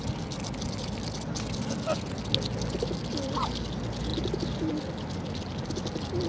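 Pigeons cooing softly, a few low wavering calls, with a couple of short higher bird calls and faint clicking.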